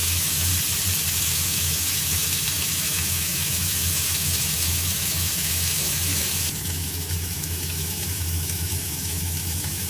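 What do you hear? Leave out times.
Chicken drumsticks sizzling steadily on a ridged grill pan, with a low steady hum beneath.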